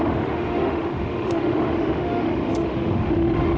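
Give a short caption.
A steady motor drone with wind rumble on the microphone.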